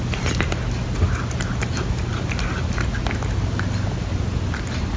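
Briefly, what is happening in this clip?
A cat eating wet cat food from a dish.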